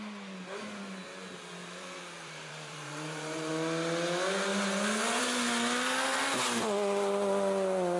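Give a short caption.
Citroën Saxo race car's engine revving hard through a cone slalom. Its pitch climbs and drops again and again as the driver accelerates and lifts between the gates.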